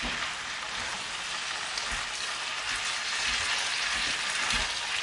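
Boiled white cabbage and bacon lardons frying in a pan with a steady sizzle, turned over with metal tongs, with a few soft knocks of the tongs against the pan.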